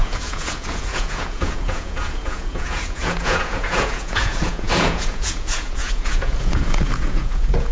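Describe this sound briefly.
Paintbrush scrubbing and stroking paint onto a stretched canvas.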